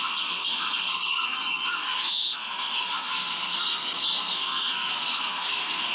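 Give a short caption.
Dawn chorus of wild songbirds: many overlapping chirps and short songs over a steady high-pitched drone, with a few brief clicks.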